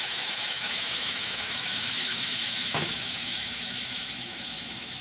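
Cobia fillets sizzling hard in a stainless steel pan of melted butter just after a splash of honey Jack Daniel's whiskey hits the hot pan: a steady steamy hiss that slowly dies down. A single sharp tap sounds about three seconds in.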